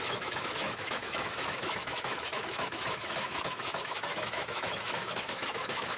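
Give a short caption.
Several handsaws cutting through 4x4 wooden posts at racing speed: a continuous fast rasp of saw teeth on wood.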